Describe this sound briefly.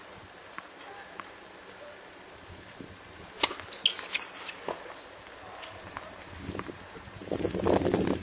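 Tennis ball struck by rackets and bouncing on a hard court.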